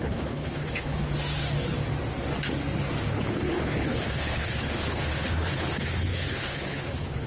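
Cardboard guitar shipping box being handled and closed: a brief scraping rustle of cardboard sliding on cardboard, a sharp knock about two and a half seconds in, then a longer scrape of the lid over a steady low hum.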